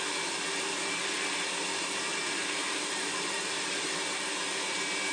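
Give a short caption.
Hoover Senior 652A upright vacuum cleaner running steadily through its hose and above-floor tool, with its drive belt off so only the motor and fan are turning: a steady hum under a high whine and a rushing of air. A few brief ticks, as spilled rice is drawn up the hose.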